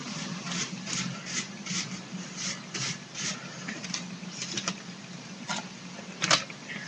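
Paintbrush strokes swishing on a lobster buoy, short irregular strokes about two to three a second, with one louder tap near the end, over a steady low hum.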